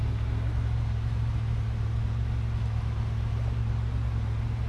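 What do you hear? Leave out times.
Kawasaki Versys 1000's inline-four engine idling steadily.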